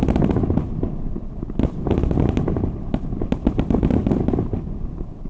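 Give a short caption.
Daytime salute fireworks.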